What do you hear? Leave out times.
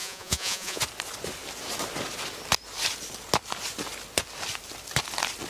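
Digging by hand into wet, sandy stream-bank soil: irregular scraping and crunching strokes with many sharp little clicks of sand and grit.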